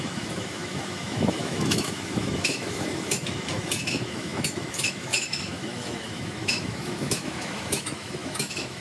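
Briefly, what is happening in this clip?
Irregular metal clicks and clanks as a crankshaft is set into the chucks of a crankshaft grinder and the chuck jaws are adjusted and tightened, over a steady machinery hum.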